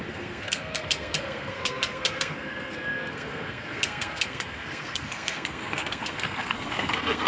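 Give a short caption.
Busy urban outdoor ambience: a steady traffic hum with sharp clicking footsteps on pavement.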